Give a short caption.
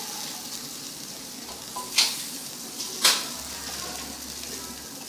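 Marinated pork ribs sizzling steadily on the wire rack of an electric grill, with a few sharp clicks as wooden chopsticks knock the rack while the pieces are turned.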